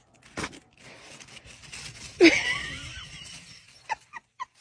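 A person's brief wheezy laugh about two seconds in, with a few soft clicks around it.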